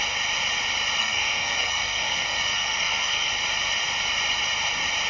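Recorded steam-blower (auxiliary blower) sound from the sound decoder of a Märklin 55077 gauge 1 BR 78 steam locomotive model: a steady hiss of steam, swelling louder right at the end.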